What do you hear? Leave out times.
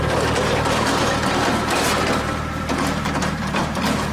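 Kubota compact diesel tractor running steadily as it drives off, with dense crackling and crunching from its tyres rolling over the ground.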